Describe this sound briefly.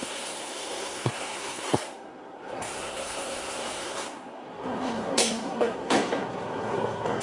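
MIG welding on steel tubing.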